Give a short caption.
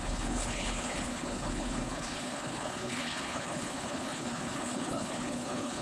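A biomass pellet burner and its centrifugal blower fan running: a loud, steady rushing noise with a steady hum.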